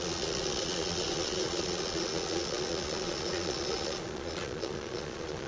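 Smartreloader iSD automatic powder dispenser throwing a charge into its scale pan: a steady hiss as powder streams out fast for about four seconds, then the hiss stops and only faint, scattered ticks follow as the trickler slows near the target weight.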